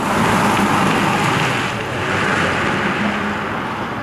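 A car driving past close by, its tyre and engine noise loudest in the first two seconds and then easing off.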